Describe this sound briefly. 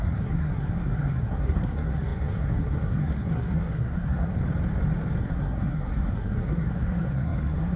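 A steady low rumble of background noise, with a few faint clicks.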